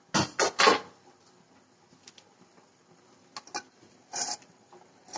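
Kitchen dishes and utensils clattering: three quick loud knocks about half a second in, then a few lighter knocks and clinks.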